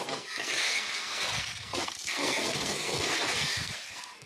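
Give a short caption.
Arrma Kraton 6S RC monster truck driving hard on gravel: its brushless electric motor whines up and down with the throttle over tyres crunching through loose gravel.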